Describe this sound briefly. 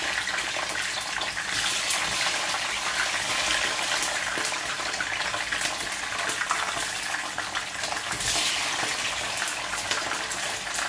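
Whole green chilies frying in hot olive oil in a pan: a steady sizzle with many small crackles and spits of oil.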